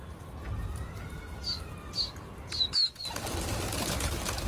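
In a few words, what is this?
pigeon wings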